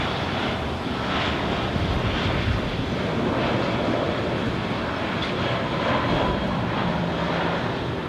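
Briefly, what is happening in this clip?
Airbus A320 jet engines during a landing.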